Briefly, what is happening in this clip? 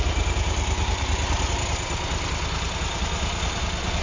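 Moto Guzzi Griso 1100's air-cooled V-twin engine idling steadily, a constant low throb.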